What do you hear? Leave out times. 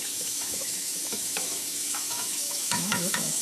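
Oxtail sizzling in a cooking pot as it is stirred, with scattered clicks and scrapes of the spoon.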